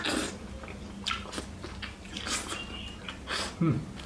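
A person biting into and chewing crispy batter-fried chicken, close up. The crunchy coating gives a series of irregular crackling crunches.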